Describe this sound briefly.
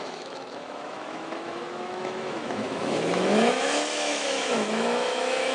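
Supercharged 6.2-litre Hemi V8 of a Dodge Challenger SRT Hellcat revving hard in a burnout with tyres squealing.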